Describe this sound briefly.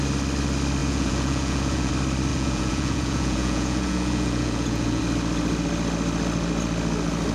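Off-road vehicle's engine running at low speed on a dirt forest trail, heard from inside the cab.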